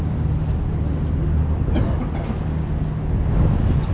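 A steady low engine hum over a haze of street noise, with a few light ticks.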